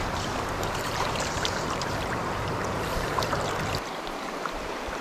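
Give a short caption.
Steady rush of a shallow creek flowing over its rocky bed.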